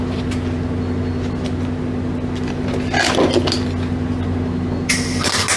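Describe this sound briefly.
MIG welder laying plug welds through a patch panel on a car's steel sill: four bursts of crackling.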